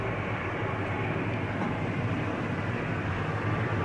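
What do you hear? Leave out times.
An Airbus A340's four jet engines on landing approach: a steady roar with a faint high whine, growing slowly louder as the airliner nears.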